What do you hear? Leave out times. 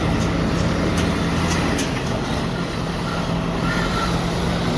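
Cat 980C wheel loader's diesel engine working under load while lifting and dumping a bucket.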